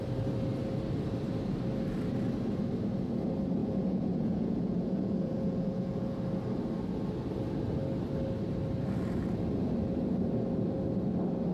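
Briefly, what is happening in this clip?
Automatic tunnel car wash machinery and water spray, heard from inside the car's cabin as a loud, steady noise with a constant hum.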